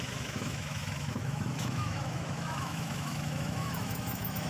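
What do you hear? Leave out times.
Motor vehicle engines running at close range, a truck and motorcycles passing slowly, with people's voices around.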